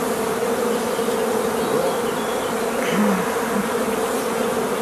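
Honeybees swarming over an open hive, buzzing in a steady hum.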